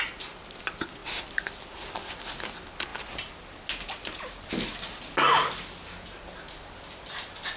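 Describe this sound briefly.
Jack Russell terrier's claws clicking and pattering on a tiled floor as it trots along carrying a rubber bone.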